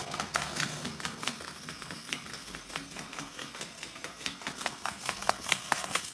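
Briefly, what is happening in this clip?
Small battery-driven plastic toy walking robot clattering across a hardwood floor: a dense run of rapid ticks and rattles from its motor and legs.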